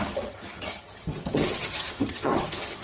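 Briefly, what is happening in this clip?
Cardboard packaging being pulled and scraped up off a large boxed loudspeaker: rustling and rubbing of the cardboard, with a few sharp knocks.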